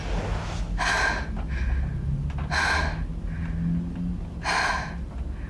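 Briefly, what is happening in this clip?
A woman gasping for breath on waking with a start.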